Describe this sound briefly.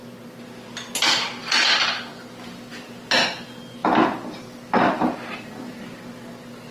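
Kitchen utensils knocking and scraping against a bowl and a wooden cutting board as chopped vegetables are moved into mashed avocado: about ten separate clatters.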